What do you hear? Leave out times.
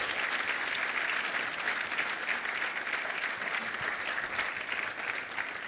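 Audience applauding.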